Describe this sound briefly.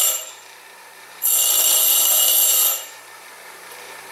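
DeWalt bench grinder running.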